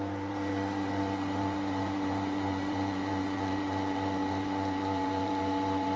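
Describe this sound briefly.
Electric motor of a Bosch espresso cup centrifugal coffee machine spinning up its brewing centrifuge.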